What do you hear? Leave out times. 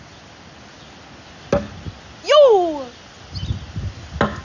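Throwing knives hitting a wooden target board.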